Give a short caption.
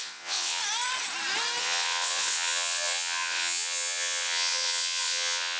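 Several 1/8-scale nitro RC buggy engines racing together, their high-pitched buzz rising and falling over and over as the cars accelerate and lift off around the track.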